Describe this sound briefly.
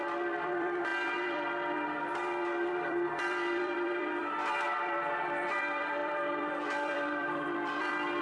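Several church bells in a belfry ringing together in a festive peal.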